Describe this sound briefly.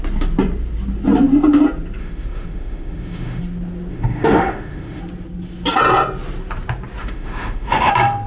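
Dishes and cookware being handled: scattered clinks and knocks as a plate, an aluminium pot and clay pots are moved and set down.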